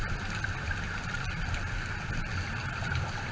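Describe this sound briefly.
Muffled underwater water noise picked up by a camera in a waterproof housing: an uneven low sloshing rumble over a steady hiss, with scattered faint clicks.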